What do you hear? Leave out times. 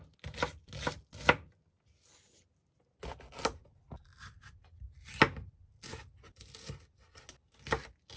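Chef's knife chopping onion and other vegetables on a wooden cutting board: a series of sharp knocks against the board.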